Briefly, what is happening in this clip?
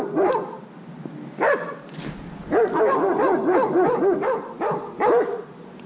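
Ducks quacking.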